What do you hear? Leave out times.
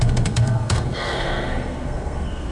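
Computer keyboard being typed on.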